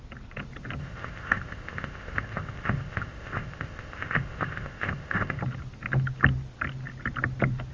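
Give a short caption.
Kayak paddling on calm water: a steady, irregular patter of small paddle splashes and drips, with water lapping at the plastic hull close to the bow-mounted camera and a steady low hum beneath.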